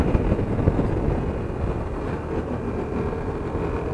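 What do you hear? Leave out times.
Yamaha motorcycle's engine running while riding in traffic, under steady wind and road noise.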